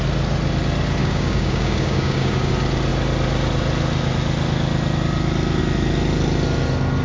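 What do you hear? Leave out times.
Lawn mower engine idling steadily at an even pitch, warming up so the oil runs out easily before an oil change.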